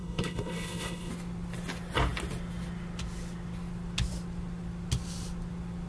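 Tarot cards being handled: a few light taps and brief rustles, the sharpest tap about two seconds in, over a steady low electrical hum.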